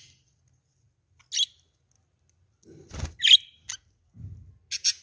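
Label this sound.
budgerigar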